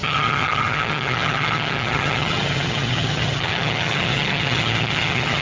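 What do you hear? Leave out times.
Steady kitchen stovetop noise, a hiss over a low hum, under a stainless steel frying pan on low heat.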